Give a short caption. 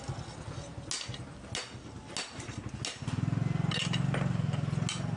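Hand hammer striking red-hot plough-disc steel on an anvil: single spaced blows with a ringing clank.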